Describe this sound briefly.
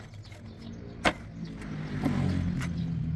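A large knife chopping into a fresh coconut.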